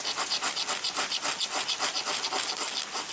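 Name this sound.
ferro rod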